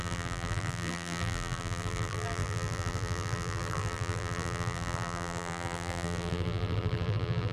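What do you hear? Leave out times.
Motorcycle engine running steadily while riding, a constant low engine note with road and wind noise over it.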